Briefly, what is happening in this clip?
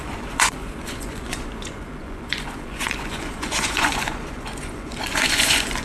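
Close-miked crunching and chewing of Lay's Stax potato chips: sharp crisp snaps scattered throughout.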